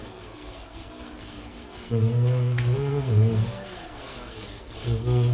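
Paint roller loaded with epoxy primer rubbing over a concrete floor and wall in quick, even strokes. A louder low humming tone with a few overtones comes in twice over the rubbing, about halfway through and near the end.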